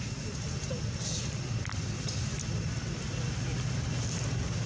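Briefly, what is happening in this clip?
A steady low rumble with faint, indistinct voices in the background, and an occasional click.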